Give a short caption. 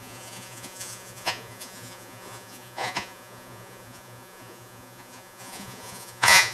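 Scattered clicks, taps and light metallic clinks from hands and a tool working on a subwoofer amplifier's metal back plate while a replacement switch is fitted in place.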